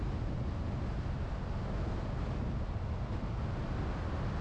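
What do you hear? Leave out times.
Steady road and wind noise from a moving car: a constant low rumble with a hiss on top.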